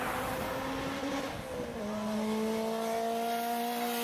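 Turbocharged Honda Prelude's four-cylinder engine making a full-throttle pull: the pitch climbs, drops with an upshift about one and a half seconds in, climbs again, then falls near the end.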